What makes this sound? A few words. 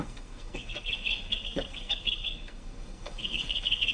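lovebird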